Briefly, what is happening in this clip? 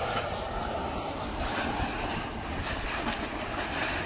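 Flash-flood torrent of muddy water rushing past with a steady, heavy roar as it carries rocks and debris.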